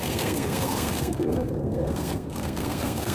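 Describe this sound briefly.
Plastic shopping bags rustling and crinkling as they are handled, in irregular bursts.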